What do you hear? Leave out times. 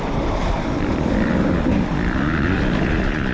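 Off-road dirt bike engine ridden hard on a rough trail, its revs rising and falling over and over with the throttle.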